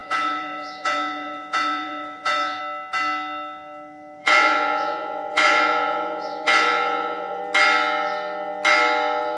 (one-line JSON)
{"title": "Costera de les Moreres, Bolulla, Alicante, Espagne - Bolulla - Province d'Alicante - Espagne - Messe de 11h", "date": "2022-07-17 11:00:00", "description": "Bolulla - Province d'Alicante - Espagne\nMesse de 11h\nPas de volée mais tintements simultanées\nZOOM F3 - AKG 451B", "latitude": "38.68", "longitude": "-0.11", "altitude": "217", "timezone": "Europe/Madrid"}